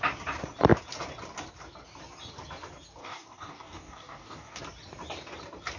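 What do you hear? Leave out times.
Boer goats moving about on a slatted wooden pen floor: hooves knock and clatter on the slats.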